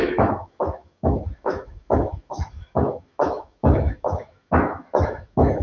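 A person doing small two-footed hops forward and back on a thin mat: a short, soft landing sound repeats regularly, about two to three times a second.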